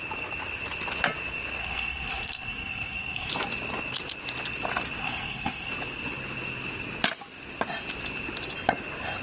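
Cleaver knife striking a wooden chopping block as garlic cloves are cut: about six or seven sharp knocks at uneven intervals, the loudest about seven seconds in.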